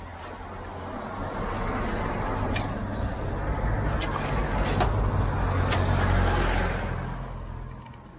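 A motor vehicle passing: engine and tyre noise builds over several seconds, peaks about five and a half seconds in, then fades away. A few light clicks sound near the middle.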